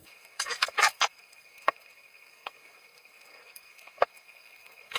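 Small clicks and scrapes of a laser sight's mount being handled and unscrewed by hand: a few short, sharp ticks at irregular intervals, a cluster about a second in and single ones later.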